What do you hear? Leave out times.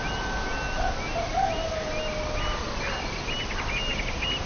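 Rural dawn ambience with several birds calling.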